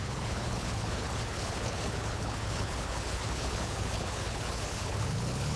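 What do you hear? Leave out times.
Off-road buggy's engine running and revving as it drives down into a fast-flowing river, over the steady rush of the rapids.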